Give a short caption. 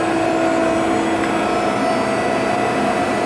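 Faccin 4HEL3128 four-roll plate bending roll running under power.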